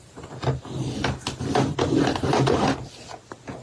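Paper trimmer's scoring blade drawn down along a sheet of cardstock to score the fold line: an uneven run of small scratching ticks and rasps, ending in a click near the end.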